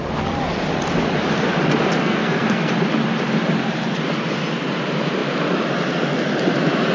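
Steady wash of small waves spreading over a flat sandy beach as the tide comes in.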